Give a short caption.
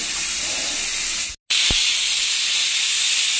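Pressure cooker on a gas stove hissing steadily as it lets off steam.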